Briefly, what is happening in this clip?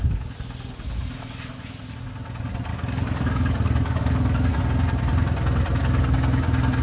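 The 1993 Subaru Sambar KS4's EN07 660 cc four-cylinder engine idling steadily.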